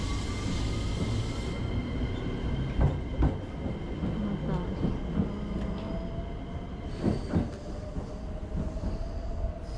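JR Kuroshio limited express electric train (287 series 'Panda Kuroshio') pulling out of the station. Its whine rises in pitch as it gathers speed, a high hiss stops about a second in, and a few clacks over the rail joints come around three and seven seconds in.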